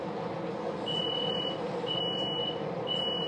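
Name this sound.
train door beeper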